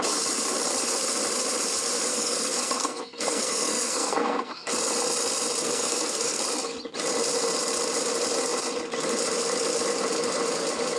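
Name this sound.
food chopper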